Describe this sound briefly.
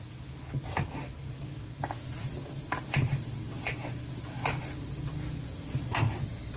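Kitchen knife slicing carrots on a wooden cutting board: about nine sharp, irregularly spaced knocks as the blade goes through and strikes the board. A low steady hum runs underneath.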